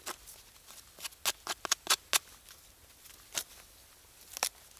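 Irregular sharp clicks and snaps: a quick cluster about a second in, then two single ones later.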